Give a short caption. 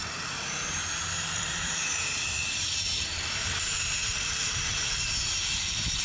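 Angle grinder grinding on a steel rail at a copper rail bond.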